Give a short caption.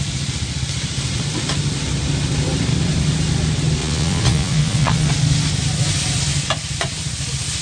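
Instant noodles and bean sprouts sizzling on a large flat iron pan, with a steady low hum underneath. A metal spatula scrapes and clicks against the pan in repeated bunches as the noodles are stir-fried.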